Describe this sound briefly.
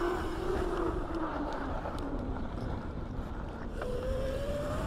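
Electric hub-drive motor of a Razor MX650 pit bike upgraded to 72 volts (E&C MY1020 motor on a Kelly controller) whining under way on a dirt trail.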